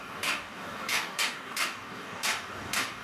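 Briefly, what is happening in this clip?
A hammer striking a plasma-cut steel plate about twenty times in quick succession, each blow a sharp metallic clang, knocking the cut-out pieces loose from the sheet. After the blows stop, a steady machine hum continues.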